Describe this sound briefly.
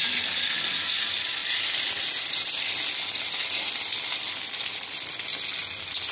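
Beaten egg and onion poured into hot oil in a wok.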